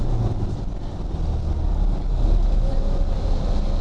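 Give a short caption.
Inside a Transjakarta city bus on the move: the steady low rumble of its engine and tyres on the road fills the cabin.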